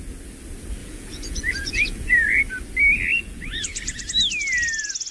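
Bird calls over a steady low background rumble: a scatter of short chirps and whistles, one long falling whistle, then a fast, high, evenly pulsed trill through the last two seconds.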